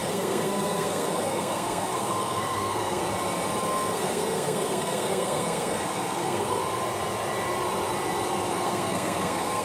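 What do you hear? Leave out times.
Kirby Legend II upright vacuum cleaner running steadily with a whine.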